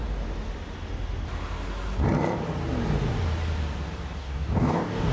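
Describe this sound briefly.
Mercedes-Benz CLS63 AMG V8 revved again and again while standing, about a dozen short blips, with pops and crackles from the exhaust as the revs fall, the sign of an ECU tune for overrun pops.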